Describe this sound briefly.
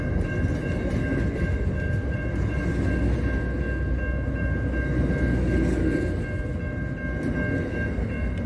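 Long freight train of container and box wagons rolling past close by.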